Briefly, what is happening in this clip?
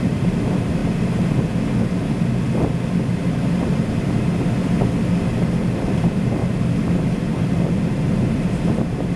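Steady flight-deck noise of a Boeing 767 on final approach: a constant rush of air with a low hum, unchanging throughout.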